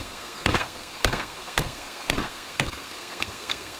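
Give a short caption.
A blade chopping into a fresh wooden plank, splitting off chips as a crossbow stock is shaped.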